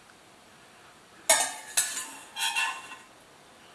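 Slotted metal spatula knocking and scraping against the inside of an enamel pot while scooping cooked pasta: a few sharp metallic clanks starting about one and a half seconds in, each with a brief ring.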